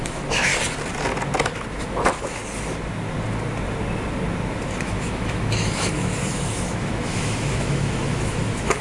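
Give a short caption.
Pages of a paperback colouring book being turned and a hand sliding over the paper: several short rustles and scrapes.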